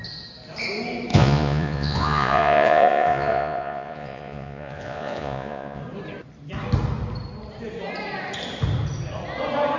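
Volleyball rally in a gym hall: sharp, echoing hits of the ball, the loudest about a second in, with more about six and a half and eight and a half seconds in, and players' shouted calls between them.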